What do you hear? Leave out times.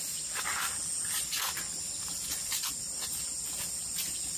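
Insects droning steadily at a high pitch, with irregular sharp clicks and knocks over them.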